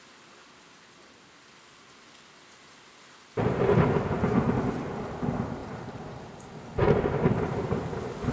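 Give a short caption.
Thunder over steady rain.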